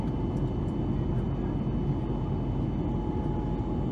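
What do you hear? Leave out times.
Steady, loud cabin noise of an Airbus A320neo in flight, heard from a window seat beside its Pratt & Whitney geared turbofan: a deep, even rush of engine and airflow.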